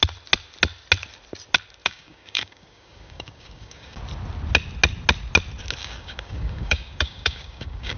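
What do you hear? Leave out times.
Batoning.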